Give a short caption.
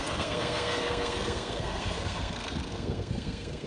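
Police helicopter flying away after lifting off.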